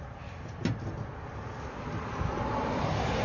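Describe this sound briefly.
A few light metal clicks as bolts are started by hand into a mower-deck spindle housing.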